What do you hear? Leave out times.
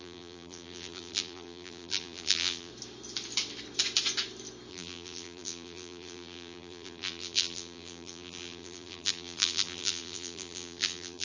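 A corgi licking a plate clean on a tile floor: runs of quick, irregular licks and small clicks as the plate is nudged about, over a steady low hum.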